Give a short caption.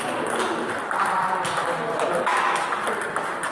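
Table tennis balls clicking rapidly and irregularly off bats, the table and the floor during a multiball topspin drill, with one ball fed after another.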